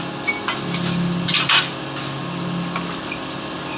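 Aquarium air pump running with a steady low hum, with a few scattered sharp clicks, the loudest a pair about one and a half seconds in.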